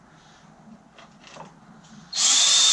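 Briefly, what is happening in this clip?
Cordless drill driving long wood screws into a 2x4 frame.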